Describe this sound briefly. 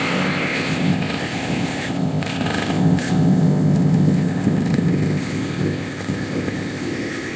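Level-crossing warning bell sounding a repeated alternating chime over the steady running noise of a passing KAI passenger train.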